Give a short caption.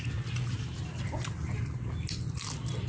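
A man chewing a mouthful of boiled pork fat, with many irregular wet mouth clicks and smacks. A steady low hum runs underneath.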